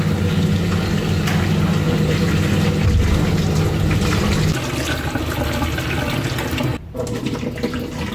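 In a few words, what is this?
peeler, water tap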